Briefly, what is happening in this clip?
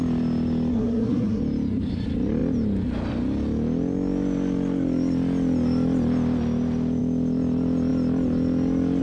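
Kawasaki KFX 700 quad's V-twin engine running under throttle at steady revs.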